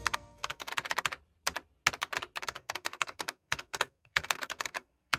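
Computer keyboard typing: quick runs of sharp key clicks in short bursts with brief pauses between them. Over the first half second the last notes of a chime fade out underneath.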